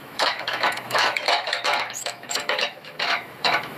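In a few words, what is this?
metal hardware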